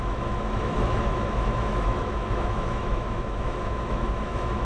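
Steady low rumble with a thin, steady high whine running through it, with no distinct events.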